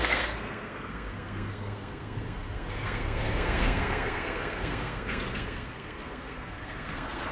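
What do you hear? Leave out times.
Road traffic passing close by: cars and trucks go by one after another, each swelling and fading over a low rumble.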